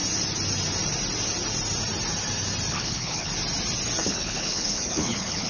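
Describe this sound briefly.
Steady hissing noise with a low hum underneath, unbroken throughout, with faint voices in the background.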